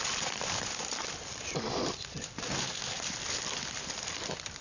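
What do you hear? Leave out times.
Dry reed and grass stalks crackling and rustling as hands and bodies push and work through them, with many small snaps.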